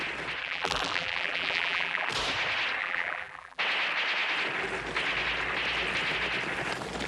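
Battle sound of dense gunfire and shell blasts, heard as one continuous loud roar. It breaks off sharply about three and a half seconds in, then resumes as a steady roar with a deep rumble.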